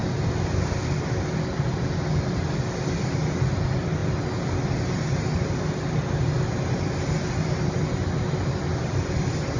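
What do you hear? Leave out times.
Air-powered paint spray gun hissing steadily as colour is applied.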